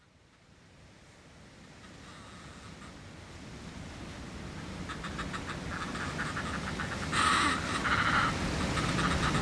Dunnet Head, Highlands - Cliffside bird colony
I'm no ornithologist, so I couldn't tell you what kind of birds these are but they looked not unlike gulls and there were hundreds of them - and others - along the cliffs here at Dunnet Head. I climbed down the cliff as far as I felt comfortable to get closer but quickly got too scared to try to descend any more.